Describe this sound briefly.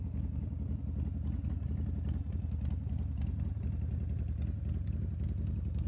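S&S V-twin engine of a 2002 American Ironhorse Slammer idling steadily through its Martin Brothers exhaust.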